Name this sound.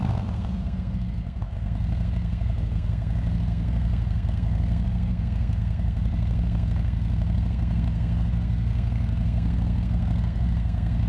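motorcycle engine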